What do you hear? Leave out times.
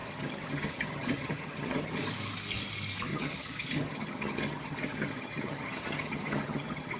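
Kitchen tap running steadily into a stainless-steel sink as dishes are scrubbed and rinsed under the stream.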